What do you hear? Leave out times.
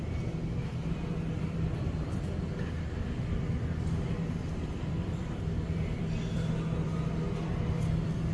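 Steady low hum of a large indoor hall's background noise, with faint voices in the distance.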